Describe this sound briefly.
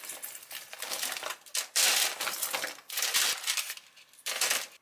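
Olive oil spray hissing in several bursts.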